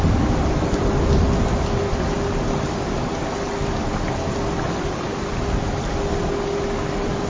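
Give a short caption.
Steady rain with rolling thunder.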